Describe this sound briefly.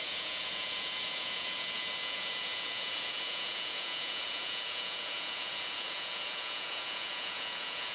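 Magnetic drill's electric motor running under load as an annular cutter bores a 5/8-inch hole through steel angle, a steady high whine.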